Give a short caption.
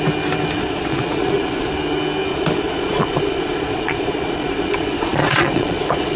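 Clicks and knocks of laptop motherboards and metal parts being handled and set down on a wooden workbench.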